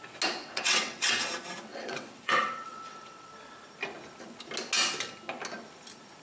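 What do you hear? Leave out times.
A sheet-metal panel clattering and scraping as it is repositioned in a steel bench vise, with the vise handle being worked.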